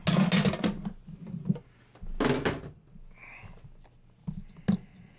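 Cardboard card box being handled and opened by hand: two loud bursts of scraping and rustling, about half a second in and about two and a half seconds in, and a single sharp click near the end.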